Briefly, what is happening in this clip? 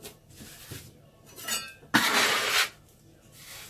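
Hands kneading bread dough on a floured wooden board: soft rubbing and pressing noises.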